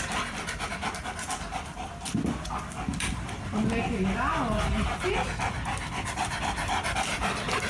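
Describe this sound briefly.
Dogs panting hard.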